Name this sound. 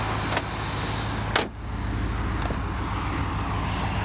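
truck engine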